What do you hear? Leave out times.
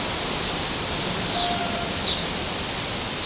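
Sparrows chirping.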